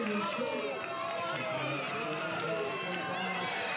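A man announcing to an audience, heard over the chatter of a large crowd of spectators.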